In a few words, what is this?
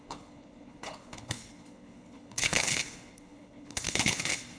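MIG welder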